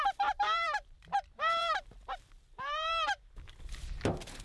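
Goose honking: a quick string of short honks, then two longer drawn-out honks, with a brief rushing noise near the end.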